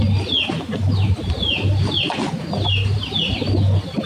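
Chickens in a coop calling: a run of short, high, falling chirps, about two a second.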